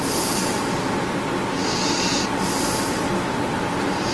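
A man breathing through his nose close to the microphone, several slow hissing breaths over a steady low background hiss. A small click near the end as his thumb presses a button on the radio.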